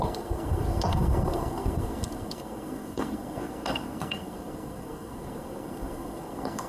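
A metal teaspoon clinking against glass spice jars and a metal bowl while spices are scooped out: about half a dozen sharp, separate clinks, with some low handling noise about a second in.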